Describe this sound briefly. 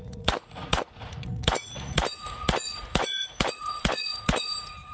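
Glock 34 9mm pistol fired in quick strings with short pauses between them. The steel targets and plate-rack plates clang and ring on each hit.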